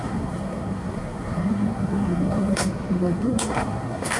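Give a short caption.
Clicks and knocks of a compact folding stroller's frame being collapsed and flipped by hand.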